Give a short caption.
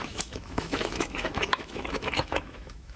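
Close-miked eating of king crab.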